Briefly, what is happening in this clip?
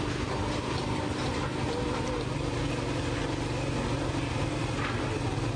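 Petrol engine of a construction material hoist running steadily as it winches a loaded cage of blocks upward.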